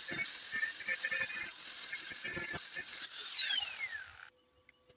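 Angle grinder running at full speed with a steady high whine, grinding against steel square tube. About three seconds in it is switched off and its whine falls as the disc spins down, then the sound cuts off.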